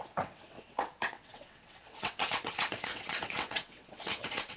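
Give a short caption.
A deck of divination cards being shuffled by hand.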